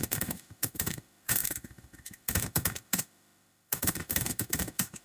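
Typing on a computer keyboard: quick runs of keystrokes in several bursts with short pauses between, entering commands at a terminal.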